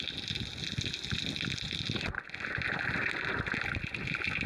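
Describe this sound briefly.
Water gurgling and sloshing, heard underwater just below the surface, with a dense crackle of small clicks that swells and fades unevenly.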